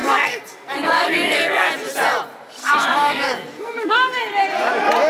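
A group of young people shouting together in loud bursts, then whooping and yelling with voices gliding up and down.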